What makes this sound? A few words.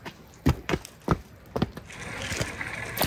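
stream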